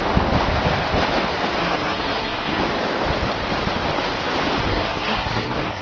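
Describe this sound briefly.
Wind blowing across the microphone: a steady rushing noise with uneven low buffeting rumbles.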